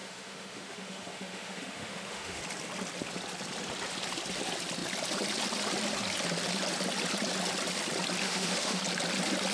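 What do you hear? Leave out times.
Small creek bubbling over sandstone rocks, a steady rush of running water.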